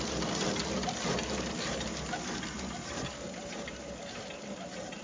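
1920 Stanley steam car's two-cylinder engine running on compressed air, a steady low rumble with a busy mechanical clatter from its rods and gears driving the rear axle. It gets quieter after about three seconds.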